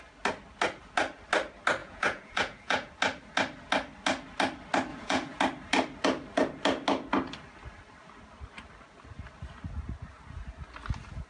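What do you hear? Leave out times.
Hammer striking timber: three quick blows.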